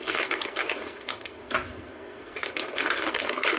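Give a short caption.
Zip-lock plastic bag crinkling and crackling in quick, irregular clicks as hands press and flex the frozen green chilli paste inside it.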